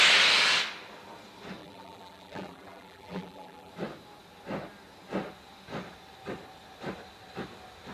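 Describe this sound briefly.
A BR Standard Class 4MT 2-6-0 steam locomotive moves off with its cylinder drain cocks open, giving a loud steady hiss of steam.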